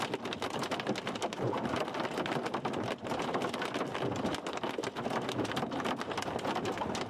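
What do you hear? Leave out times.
Hailstones pelting the roof and windshield of a vehicle, heard from inside the cab as a dense, steady clatter of countless small impacts.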